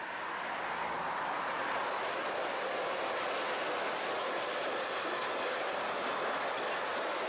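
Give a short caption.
Container freight train passing close by at speed.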